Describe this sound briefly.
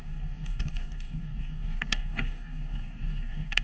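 Steady low rumble of wind buffeting and pavement vibration on a camera riding along a paved path, with scattered light clicks and knocks from bumps in the surface and two brief stretches of extra hiss.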